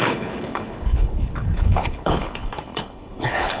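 Inline skates on pavement: a hard knock about a quarter second in, then scattered clicks and taps of wheels and frames, over a low rumble of wind on the microphone.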